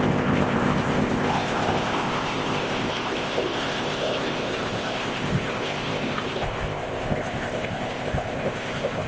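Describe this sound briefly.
Small waterfall and rocky forest stream rushing steadily.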